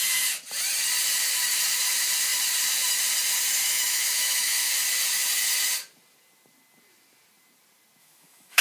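Lego NXT motors and gearbox whirring as they drive the boat's propeller, a steady high whine that dips briefly under half a second in and stops about five and a half seconds in. A short loud noise comes near the end.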